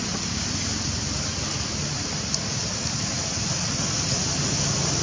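Steady outdoor background noise: an even high-pitched hiss over a low rumble, with a single sharp click about two and a half seconds in.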